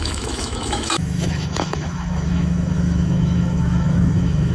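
A metal spatula knocks once against the kadai about a second in. Two short clicks follow, then a steady low hum.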